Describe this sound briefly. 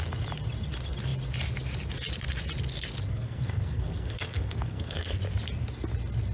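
Wood fire crackling under a simmering pot of soup.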